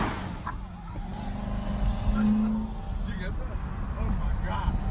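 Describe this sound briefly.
Car engines accelerating hard at speed, heard from inside a car, the engine note climbing and dropping with gear changes.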